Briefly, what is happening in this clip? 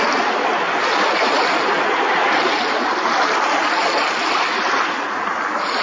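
Small waves lapping.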